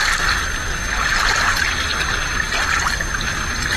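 Shallow seawater trickling and lapping among shoreline rocks, a low steady wash with a few small clicks.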